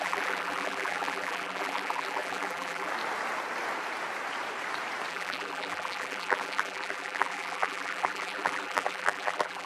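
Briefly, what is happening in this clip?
Large audience applauding in a standing ovation. The clapping starts at full strength at once and eases slightly.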